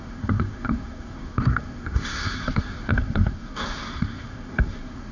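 About a dozen sharp clicks and knocks at irregular intervals, some in quick pairs. There are two short stretches of hiss, one a little past two seconds in and one just before four seconds in.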